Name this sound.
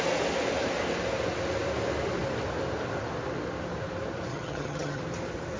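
truck engine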